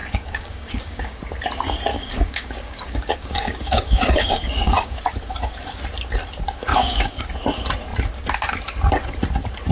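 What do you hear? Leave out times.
Two boxer dogs gnawing on chew bones: irregular crunching and clicking of teeth on bone, with short pauses.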